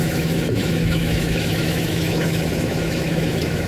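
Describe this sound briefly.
Marinated pork steak slices sizzling steadily as they sear in hot oil and bubbling marinade in a pot, with a spatula now and then scraping and turning them.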